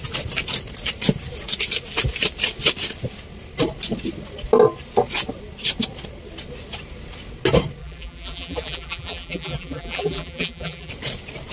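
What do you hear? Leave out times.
Irregular soft taps, clicks and rustles of food and utensils being handled at a kitchen counter.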